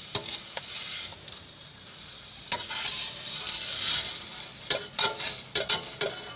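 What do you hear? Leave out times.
Metal spatula knocking and scraping against a wok while battered lotus flower fries in shallow oil, with faint sizzling between the knocks.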